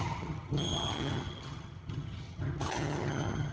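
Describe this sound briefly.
Squash rally.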